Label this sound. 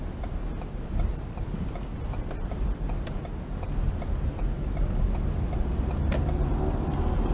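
turn signal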